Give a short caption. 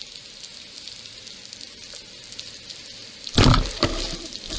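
Roller speargun shot underwater.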